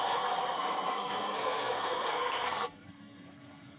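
Audience laughter played through a computer's speakers; it cuts off abruptly about three seconds in, leaving a faint low hum.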